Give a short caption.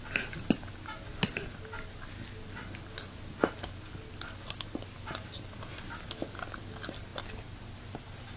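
Fork and serrated knife clicking and scraping against a ceramic plate while cutting a soft pastry, mixed with chewing.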